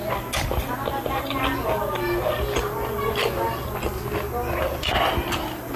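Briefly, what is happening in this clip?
Close-up chewing and biting of crispy fried okoy (shrimp-and-carrot fritters), with sharp crunches scattered throughout.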